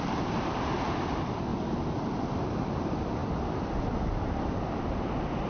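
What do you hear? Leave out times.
Ocean surf washing up the beach, mixed with wind rushing over the microphone as a steady loud noise.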